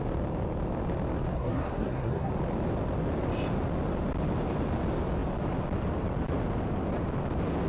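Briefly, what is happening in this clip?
Steady low rumble of a motorcycle ride in city traffic: the bike's engine mixed with road and wind noise, with no breaks or sudden events.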